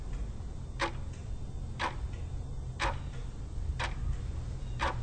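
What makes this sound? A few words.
clock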